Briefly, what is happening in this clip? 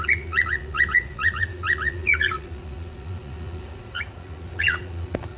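Cockatiel chirping and singing.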